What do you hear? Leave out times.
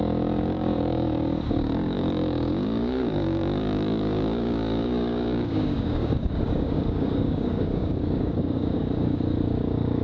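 Polaris Predator 500 ATV's single-cylinder four-stroke engine running hard around a dirt track, its pitch rising and falling again and again as the rider throttles up on the straights and backs off into the turns.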